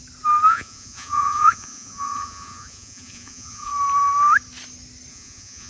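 Indian peafowl calling four times, each a clear call held briefly and rising at the end, the last one the longest, over a steady chirring of crickets.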